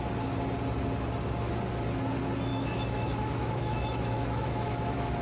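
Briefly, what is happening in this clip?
Heavy diesel machinery of an asphalt milling operation running steadily, a loud continuous engine drone with a low hum.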